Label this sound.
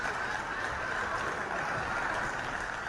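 applause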